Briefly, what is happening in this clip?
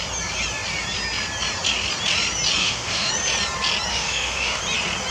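A flock of birds calling.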